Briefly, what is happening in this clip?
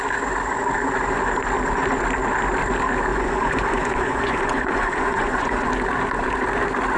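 Bicycle ridden along a rough dirt trail: steady rolling and wind noise with a steady hum.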